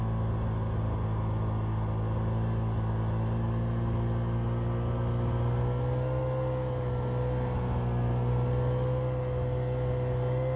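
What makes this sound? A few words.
snowmobile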